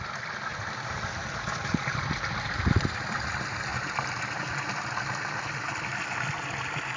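Water trickling and gurgling as a small stream drains into a sinkhole, an even hiss of running water, with a low rumble underneath and a dull thump about two and a half seconds in.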